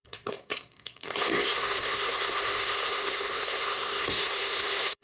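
Soy-marinated lamb pieces sizzling as they are laid into hot vegetable oil in a multicooker bowl on its frying setting at 180 °C. A few light clicks come first, then the sizzle starts abruptly about one and a half seconds in and runs steadily.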